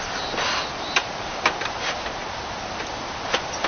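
Scattered light clicks and knocks, about half a dozen, with a brief scrape about half a second in, as the rolled-up aluminum slat tabletop of a camp table is handled and strapped together.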